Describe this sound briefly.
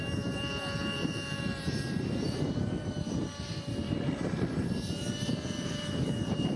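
Align T-Rex 600 nitro RC helicopter's two-stroke glow engine and rotors whining steadily, the pitch wavering slightly as it flies, over a steady rushing noise.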